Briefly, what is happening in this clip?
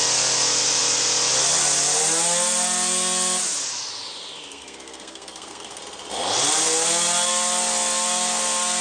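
Echo SRM-2620 string trimmer's two-stroke engine running.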